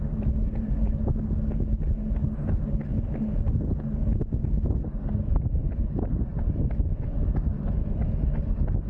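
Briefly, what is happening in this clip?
Heavy wind buffeting on a microphone carried by a runner at tempo pace, a dense low rumble with a steady low hum under it.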